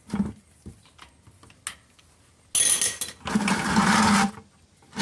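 Socket wrench on a long extension working a drain plug loose on the tractor's oil case: scattered metal clicks, a loud sharp clack about three seconds in, then about a second of rapid mechanical clicking and a last knock near the end.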